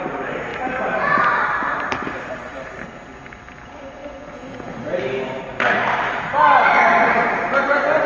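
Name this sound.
voices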